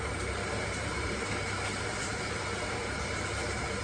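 Electric kettle heating water: a steady rumbling hiss with a low hum underneath.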